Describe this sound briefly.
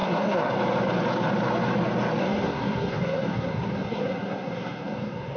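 Airbus H130 (Eurocopter EC130) helicopter flying past overhead.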